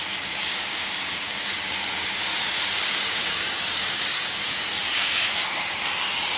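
Pet blow dryer blowing a steady stream of air into a drying cage over a freshly bathed cat's wet fur: an even, steady hiss.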